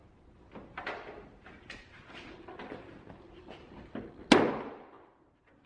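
Plastic hood bulge trim on a 2018 Toyota Tundra being pulled off by hand: its retaining clips and plastic creak and click, then give one loud sharp snap about four seconds in.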